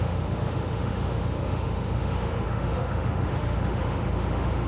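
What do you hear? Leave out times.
Small farm tractor's engine running steadily as it hauls a load of harvested coconuts along a dirt track, with short high chirps now and then.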